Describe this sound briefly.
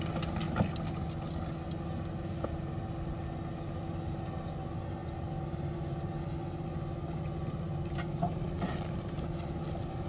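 John Deere tractor's diesel engine running steadily under load as it drags a deep plough through the ground, uprooting old grapevine stumps. A few sharp knocks stand out now and then.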